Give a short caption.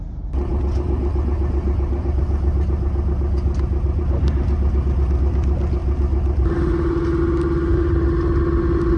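A sailboat's engine running steadily under way with a constant hum, over the rush of wind and of the sea against the hull.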